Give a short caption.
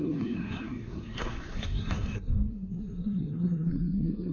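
Sheep bleating now and then over the sound of footsteps on grass.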